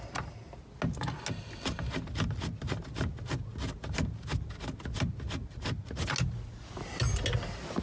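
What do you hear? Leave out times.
Screwdriver unscrewing the two cross-head screws from a Nissan NV200's steering-column stalk housing.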